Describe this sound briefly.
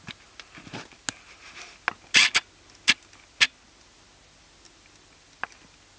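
Scattered sharp clicks and light taps.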